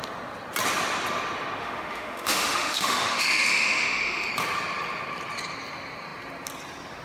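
Badminton rackets striking the shuttlecock during a rally: several sharp cracks a second or two apart, each echoing in the large hall. A short squeak sounds about three seconds in.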